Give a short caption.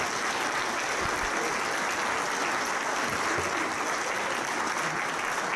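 Audience applauding, steady.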